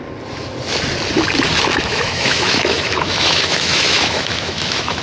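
Rustling and crackling of dry grass with hand-handling noise, as a freshly landed brown trout is taken in hand on the bank.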